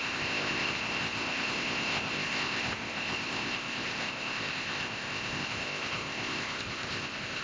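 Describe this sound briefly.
Whitewater rapids rushing steadily, a constant dense sound of churning river water, with a steady high-pitched tone running over it.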